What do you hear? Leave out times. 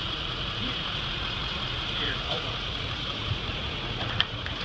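Chevrolet pickup truck engine idling steadily.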